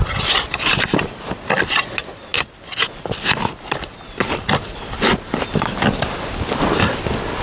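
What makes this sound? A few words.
digging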